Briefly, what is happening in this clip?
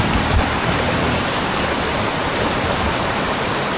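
A steady rushing hiss.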